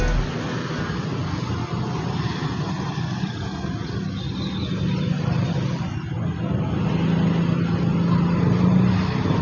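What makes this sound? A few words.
engine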